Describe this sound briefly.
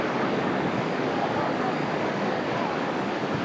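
Surf washing on a beach: a steady, even rush of water noise that never breaks.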